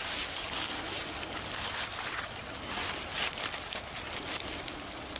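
Hands pulling a clump of wild onions out of sandy soil and breaking the dirt off the roots: irregular crackling and rustling of crumbling earth, tearing roots and dry leaf litter.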